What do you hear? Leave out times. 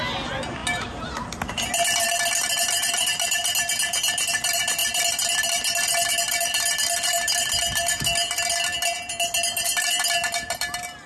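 A cowbell rung fast and steadily, in two spells.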